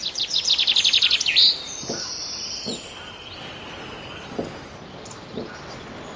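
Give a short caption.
Birdsong: several birds chirping and trilling on and off.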